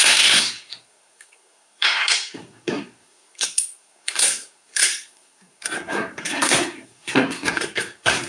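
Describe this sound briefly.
Hand and power tool work: a run of quick, high-pitched scraping strokes.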